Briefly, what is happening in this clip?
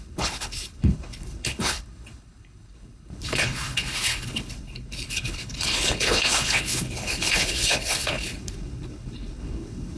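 Felt-tip marker writing on paper in many short scratchy strokes, with some handling of the paper.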